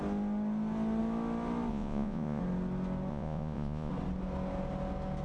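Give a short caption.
Peugeot 206 S16's 2.0-litre sixteen-valve four-cylinder engine heard from inside the cabin, driven hard on a race track.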